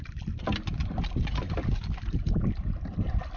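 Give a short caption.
Water dripping and splashing as a wet crab lift net is handled over a plastic basin of water, with scattered knocks and rustling of the net.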